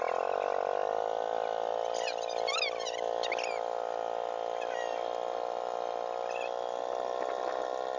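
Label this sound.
boat engine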